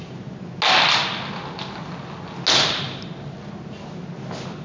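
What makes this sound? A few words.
bangs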